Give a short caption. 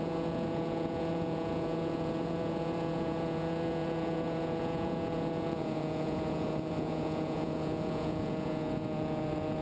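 FPV flying wing's motor and propeller running steadily in flight, heard from a camera on the airframe over a haze of wind noise.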